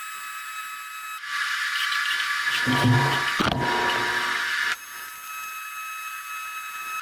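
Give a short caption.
TIG welding arc buzzing steadily while a seam is welded on diamond-plate sheet metal. The buzz steps louder and quieter a few times.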